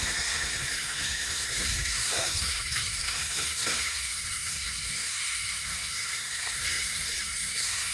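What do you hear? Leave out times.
Steady, high insect drone with a slowly wavering pitch, like a cicada chorus in the forest.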